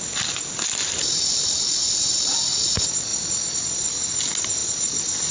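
Chorus of forest insects shrilling steadily at a high pitch, with a still higher layer joining for about two seconds. It is broken by a few sharp crackles of footsteps in leaf litter, the loudest about half a second in.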